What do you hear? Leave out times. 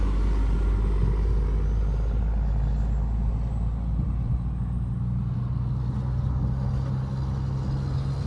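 Semi trucks' diesel engines running alongside a moving car, a deep steady rumble over road and wind noise heard from inside the cabin.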